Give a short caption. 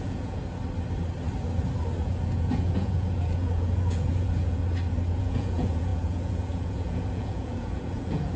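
Nankai 1000 series electric train running over curved track and pointwork, heard from just behind the front cab: a steady low rumble.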